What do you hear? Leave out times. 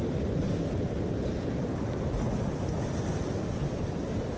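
Sea surf washing over shore rocks, mixed with wind buffeting the microphone: a steady, loud rushing noise.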